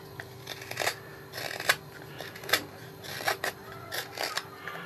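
M390 steel knife blade, finished on fine 2/1 CBN stones, shaving thin strips off an alder stick in short strokes, each cut a brief crisp scraping hiss, about one a second. A pleasant cutting sound, the sign of the freshly restored sharp edge biting cleanly into the wood.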